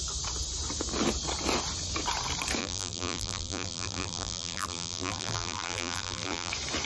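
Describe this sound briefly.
Close-up chewing and crunching of food, with many irregular crackles and clicks.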